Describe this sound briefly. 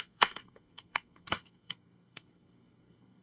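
Irregular small plastic clicks and taps of fingers working at the edge of an Acer Iconia Tab A500, fitting a microSD card into its card slot.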